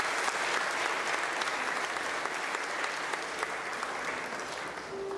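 Audience applauding steadily, easing off a little near the end. A single steady tone comes in shortly before the end.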